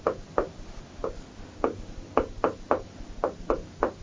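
Stylus tapping and clicking on the glass of an interactive display while writing by hand: a dozen or so light, irregular ticks.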